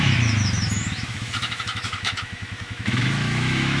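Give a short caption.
Polaris ATV's single-cylinder four-stroke engine, bored out from 425 to 500 cc, revving up and easing off as the quad rides a trail.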